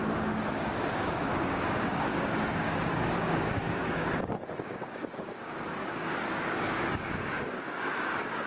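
Mil Mi-8-family helicopter flying overhead, a steady low drone mixed with city traffic and wind noise; the low drone drops away abruptly about four seconds in.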